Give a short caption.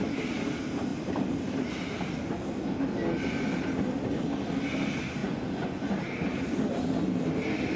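SNCF 140 C 231, a 2-8-0 Consolidation steam locomotive, working a train of vintage coaches as it pulls away, with continuous running noise from the engine and the rolling coaches.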